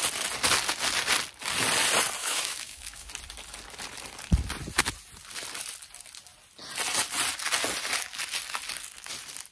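Crinkling and rustling as a fluffy static duster is shaken and brushed right up against the microphone, coming and going in uneven patches, with a single low thump about halfway through.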